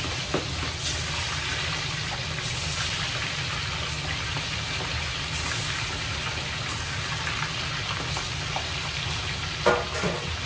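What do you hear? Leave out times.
Hot oil bubbling and sizzling in a wok as food deep-fries, over a steady low rumble. A few knocks and clatters of utensils come through.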